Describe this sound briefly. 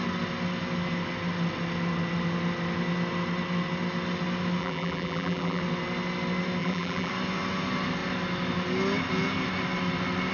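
Sport ATV engine running at a steady cruising speed, its pitch holding nearly constant with only slight rises and falls, over a steady rush of noise.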